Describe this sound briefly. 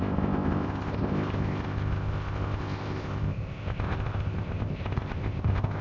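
Wind rushing over the microphone on a moving Kawasaki Z650 motorcycle, with the bike's parallel-twin engine running underneath, steady and loud throughout.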